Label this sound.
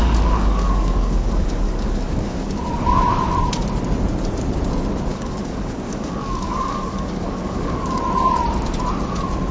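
bird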